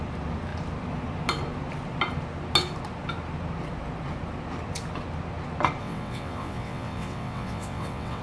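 Chopsticks and utensils clicking and tapping on ceramic plates while eating: a handful of separate sharp clicks, over a low steady hum.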